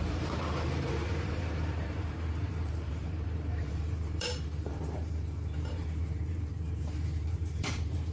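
A serving utensil clinks sharply against a ceramic dinner plate twice, about four seconds in and again near the end, as fish sauce is served onto quinoa. A steady low hum runs underneath.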